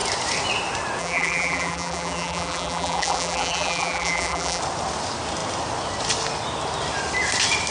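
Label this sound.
leaf rustling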